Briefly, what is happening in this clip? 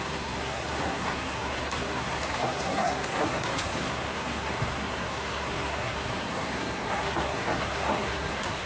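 Volvo EC210CL crawler excavator's diesel engine running steadily under hydraulic work while the machine loads broken concrete.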